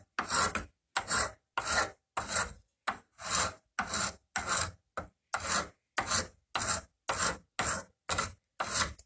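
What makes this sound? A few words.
file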